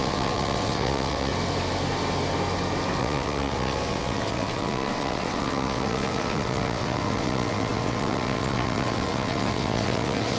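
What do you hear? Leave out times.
John Deere 8770 four-wheel-drive tractor's diesel engine running steadily under load while pulling an anhydrous ammonia applicator toolbar through the field.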